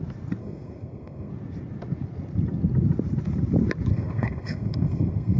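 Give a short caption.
Gusty wind buffeting the microphone.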